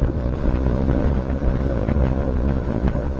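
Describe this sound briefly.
Wind rushing over the microphone of a camera riding on a track bike at race speed in a pack, with a steady hum of tyres rolling on the velodrome's wooden boards.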